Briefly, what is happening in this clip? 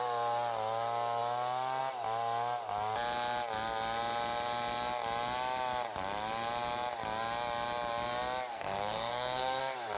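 Large two-stroke chainsaw running at high revs while cutting a big bengkirai hardwood log.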